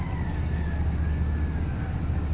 Soundscapes > Urban
250824 052506 PH Dawn chorus and sunrise in Filipino suburb
Dawn chorus and sunrise in a Filipino suburbs. I made this recording at about 5:30AM, from the terrace of a house located at Santa Monica Heights, which is a costal residential area near Calapan city (oriental Mindoro, Philippines). One can hear the atmosphere of this place during sunrise, with some crickets, dawn chorus from local birds, roosters in the distance, dogs barking, cicadas waking up, some human voices and activities, some vehicles passing by, as well as some distant fishermen’s motorboats and traffic. At #29:56, the bell of the nearby church starts ringing. Recorded in August 2025 with a Zoom H6essential (built-in XY microphones). Fade in/out applied in Audacity.